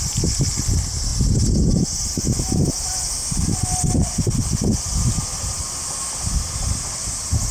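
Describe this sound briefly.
Wind buffeting the microphone in irregular gusts, over a steady high-pitched insect hiss.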